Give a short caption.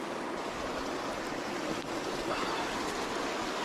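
Steady rush of the Virgin River's shallow water flowing over rocks.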